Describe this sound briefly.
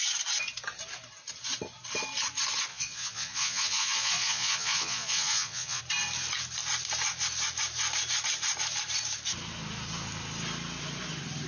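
Continuous hand rubbing and scraping on a car's rear drum-brake parts, the brake drum and shoes, as they are cleaned: a rough, scratchy noise made of many small scrapes.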